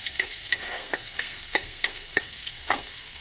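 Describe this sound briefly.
Chopped garlic and onion sizzling in hot oil in a metal wok, sautéing, with a steady hiss. A wooden spatula stirs them, scraping and tapping against the pan in runs of quick taps.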